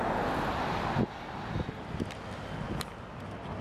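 City street traffic, a steady noise of passing cars, which cuts off suddenly with a short thump about a second in. After that, quieter handling noise follows, with a few sharp clicks and knocks.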